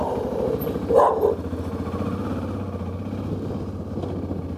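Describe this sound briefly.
Motorcycle engine running steadily at low speed.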